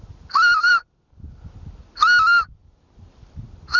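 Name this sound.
goose call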